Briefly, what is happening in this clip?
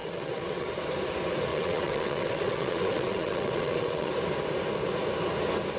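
Waste-oil burner made from a fire-extinguisher casing running hard, its flame and jumping-castle air blower making a steady rush.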